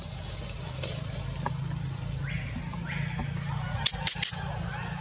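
A steady, high-pitched insect drone in forest, with three quick sharp clicks in a row about four seconds in.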